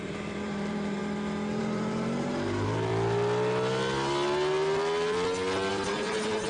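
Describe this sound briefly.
Racing motorcycle engine heard from on board at speed.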